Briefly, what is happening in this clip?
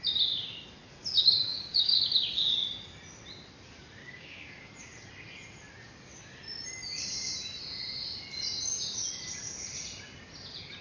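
Songbirds chirping and singing: many short, high calls and trills overlapping, swelling into louder spells and dropping back several times.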